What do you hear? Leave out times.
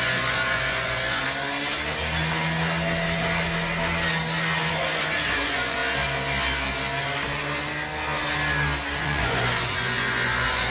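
Demolition machinery's engine running, its pitch rising and falling as the load changes, over a continuous crackling and scraping of wood as the garage is torn apart.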